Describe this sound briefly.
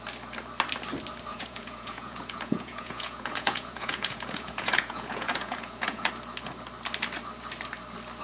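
Clear plastic fish bag crinkling in irregular crackles as its neck is twisted and knotted shut.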